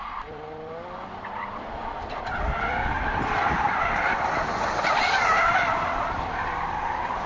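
Nissan 350Z's 3.5-litre V6 revving higher about half a second in, then tyres skidding across the pavement as the car drifts sideways, with a heavy low rumble near the end.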